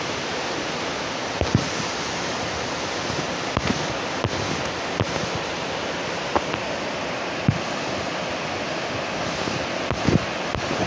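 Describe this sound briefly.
River water rushing steadily over a rocky bed, with about a dozen short, sharp knocks and clicks scattered irregularly through it, louder than the water.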